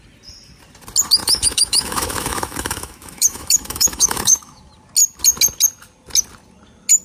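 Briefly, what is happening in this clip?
Young parrot squeaking in protest while held in the hand and having its infected ear swabbed.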